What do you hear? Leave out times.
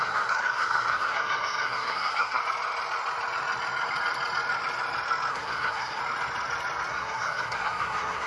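A model diesel locomotive's sound decoder playing a six-cylinder Alco diesel engine sound through its small speaker as it shunts, with the rattle of model wagons rolling over the track.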